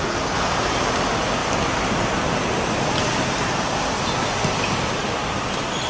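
Steady background noise of a football stadium crowd, with wind on the microphone.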